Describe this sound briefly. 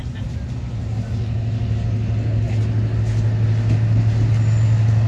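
Diesel locomotive engine running with a deep, steady drone.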